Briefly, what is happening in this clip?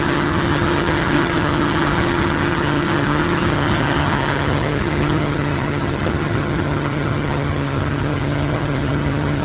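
Komatsu PC120 hydraulic excavator's diesel engine running steadily under digging load, its note shifting a couple of times as the load changes.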